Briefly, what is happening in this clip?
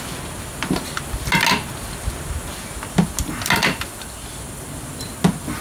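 A click-type torque wrench tightening the cylinder head bolts of an International DT466E diesel engine.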